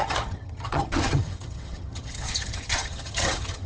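Wrapper of a 2023 Topps Stadium Club baseball card pack crinkling and being torn open by hand, in a handful of short crackling rips.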